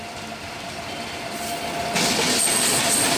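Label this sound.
train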